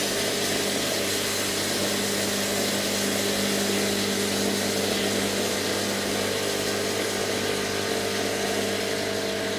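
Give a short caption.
Rancilio Silvia V6 espresso machine's vibratory pump humming steadily while hot water gushes and hisses out of the group head onto the drip tray. This is a cooling flush to bring the boiler down from steaming temperature to brewing temperature, and the water is still hot enough to throw off lots of steam.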